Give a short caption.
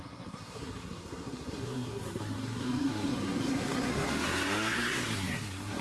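Diesel tipper lorry pulling away over the level crossing and passing close by.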